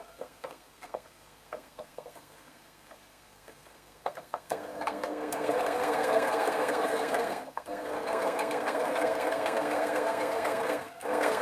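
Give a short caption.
Electric sewing machine stitching in runs.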